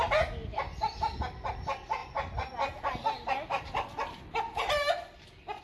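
Domestic chickens clucking: a quick run of short repeated clucks, with a longer wavering call about five seconds in.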